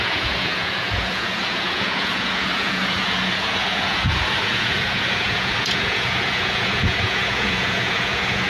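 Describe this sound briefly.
Steady hiss of a room air conditioner running.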